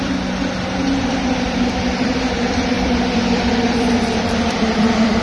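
Shanghai Transrapid maglev train passing, its electric propulsion giving a steady hum that rises slowly in pitch and grows a little louder.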